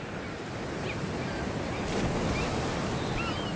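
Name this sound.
surf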